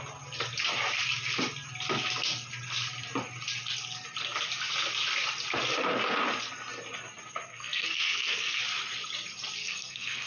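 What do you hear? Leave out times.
Water from a tap splashing into a plastic basin as it is rinsed.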